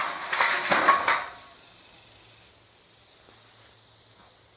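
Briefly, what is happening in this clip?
A corrugated culvert pipe being lowered into a dirt trench.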